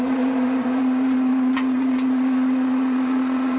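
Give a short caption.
Honda DC5 Integra's four-cylinder engine at full throttle, heard from inside the cabin.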